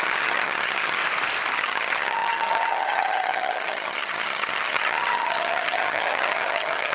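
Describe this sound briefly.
Sustained applause from a large crowd of choir and audience, many hands clapping at once, with a few voices calling out over it now and then.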